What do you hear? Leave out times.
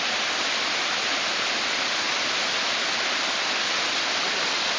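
Waterfall pouring onto rocks: a steady, unbroken rush of falling water.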